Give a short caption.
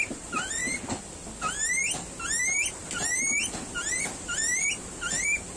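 Guinea pig squealing.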